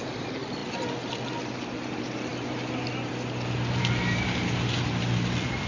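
Road traffic: a motor vehicle's engine running nearby with a steady low hum that grows louder about three and a half seconds in as it comes closer.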